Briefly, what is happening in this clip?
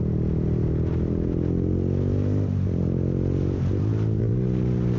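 Yamaha motorcycle engine pulling through the gears, its pitch rising and falling again and again as the rider accelerates, rolls off on the engine and shifts.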